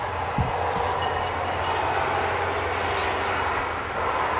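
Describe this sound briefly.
Light chimes ringing irregularly over steady background noise.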